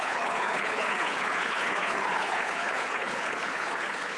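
Large theatre audience applauding, dense steady clapping.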